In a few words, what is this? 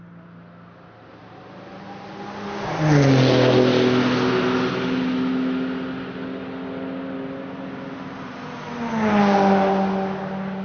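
car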